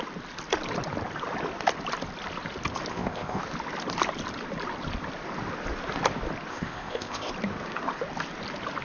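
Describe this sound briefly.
Sea-kayak paddling: the paddle blades dip and drip in irregular small splashes over a steady hiss of water along a folding kayak's hull.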